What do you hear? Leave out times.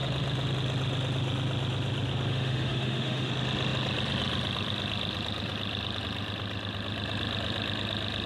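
GE GEK diesel-electric locomotive No. 4037 running steadily as it hauls oil tank wagons slowly past.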